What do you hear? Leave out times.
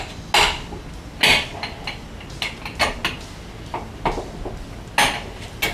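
Hand tools clinking and tapping on metal at a car's rear wheel: a scattered series of sharp metallic clicks at no steady rhythm.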